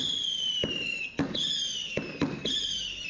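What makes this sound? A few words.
fireworks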